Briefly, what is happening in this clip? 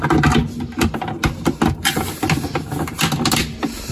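Hard plastic parts of a food processor being handled and fitted together.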